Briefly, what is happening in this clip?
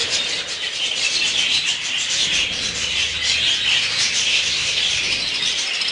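A flock of budgerigars chattering and warbling without pause, a dense, steady stream of high chirps.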